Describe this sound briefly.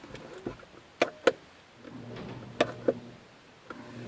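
Keys and controls clicking.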